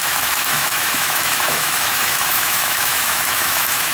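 Onions cooking with a little water in a cast iron skillet under a layer of sliced yellow squash: a steady sizzling hiss with faint scattered pops.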